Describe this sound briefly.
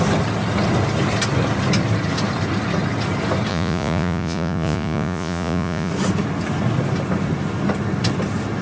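Laundry being stuffed by hand into a front-loading washing machine: soft rustling of fabric with scattered light knocks and clicks over a steady low hum.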